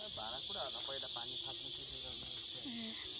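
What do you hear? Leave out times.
A steady, high-pitched drone of insects.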